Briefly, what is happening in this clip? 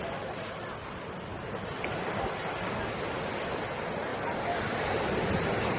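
Sea waves breaking and washing up the sand at the water's edge.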